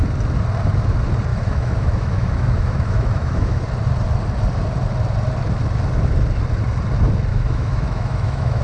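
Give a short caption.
A small vehicle engine running steadily under way, with a constant low drone and road noise.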